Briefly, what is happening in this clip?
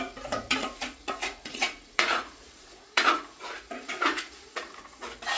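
A metal spoon scraping and clinking against a cooking pot in quick repeated strokes, stirring a chicken roast masala.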